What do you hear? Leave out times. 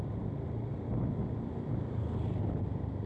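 Motorcycle engine running steadily at low road speed, with wind rumbling on the microphone.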